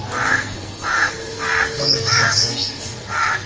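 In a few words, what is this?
crow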